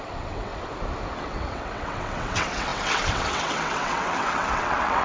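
Freight train of autorack cars rolling away down the track, a steady rumble of wheels on rail. A couple of sharp clicks come about halfway through, and a hiss builds and grows louder toward the end.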